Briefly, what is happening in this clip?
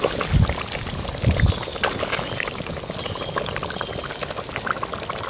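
Thick chicken curry gravy simmering in a pot.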